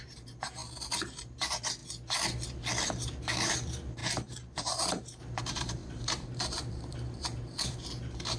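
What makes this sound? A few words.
rasping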